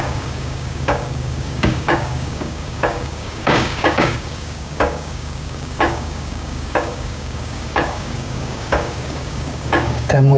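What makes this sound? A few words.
clock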